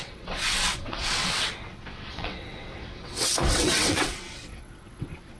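Three quick scraping swishes, then a louder scrape with a knock about three and a half seconds in: wooden furniture and a board being slid and handled on a desk.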